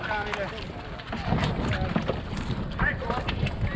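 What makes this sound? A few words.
people talking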